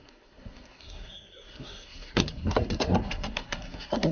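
A freshly caught corvina flopping on wooden pier boards: a rapid, irregular run of thuds and slaps starting a little over two seconds in.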